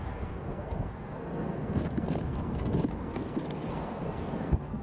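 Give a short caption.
Steady rumble of road traffic on the bridge overhead.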